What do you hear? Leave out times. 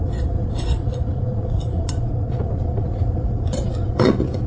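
A plastic cutting board tipped over a glass mixing bowl, and chopped cilantro scraped off it into the bowl. It starts with a low steady hum.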